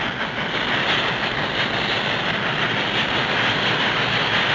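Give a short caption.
Norfolk & Western steam locomotive hauling a freight train past, with a steady, loud train noise and the clatter of cars on the rails.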